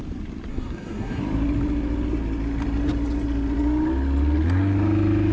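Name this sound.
engine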